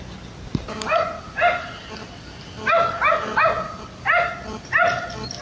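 A dog barking, about seven short barks in an irregular series starting about a second in.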